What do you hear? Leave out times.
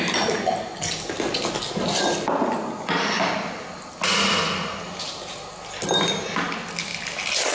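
Rapid eating of instant noodles: chopsticks and spoons clicking and knocking against bowls many times over.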